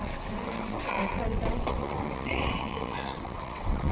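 Steady low rumble of wind and choppy sea around an open boat, with a couple of light clicks from fishing tackle being handled and brief muttering.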